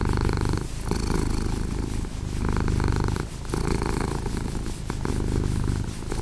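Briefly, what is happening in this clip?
Domestic cat purring close to the microphone, in a steady rhythm of breaths, while having its chin scratched: a contented purr.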